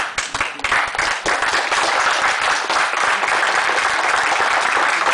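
Audience applause: scattered claps at first, filling into steady clapping about a second in.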